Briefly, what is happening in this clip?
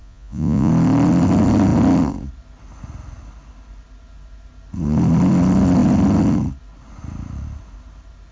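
A sleeping person snoring steadily.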